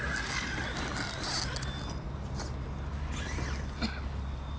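1/10-scale RC crawler trucks creeping over dirt and rock, their small electric motors and gears giving a faint high whine that rises briefly with the throttle, with scattered small clicks of stones under the tyres. A steady low hum lies under it.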